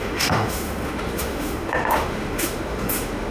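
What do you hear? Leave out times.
Eating a cooked lobster.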